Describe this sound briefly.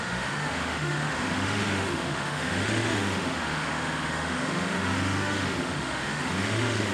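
Ford Ranger 3.0 L Duratorq TDCi four-cylinder turbo diesel idling.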